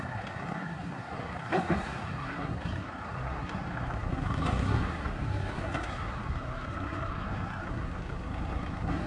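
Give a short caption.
Kubota M6040SU tractor's four-cylinder diesel engine running steadily as it works.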